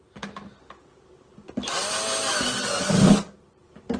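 Cordless drill boring holes through a thin plastic food container. It makes two short runs of about a second and a half each, with the motor's pitch rising and then falling in each, and a few light clicks before them.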